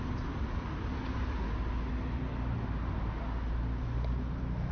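Road traffic: a steady rush of tyres on a wet road with the low hum of vehicle engines, growing louder in the second half as a vehicle passes close by.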